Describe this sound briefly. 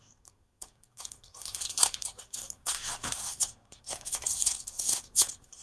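Scrapbook paper being handled: a string of short, uneven rustles and crinkles as sheets and packaging are shuffled and moved.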